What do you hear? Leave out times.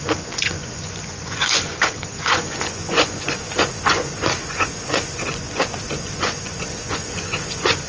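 Close-up eating sounds: irregular crisp bites and crunching with chewing in between, some bites much louder than the rest. The food is chicken feet and crunchy raw vegetables such as bitter gourd.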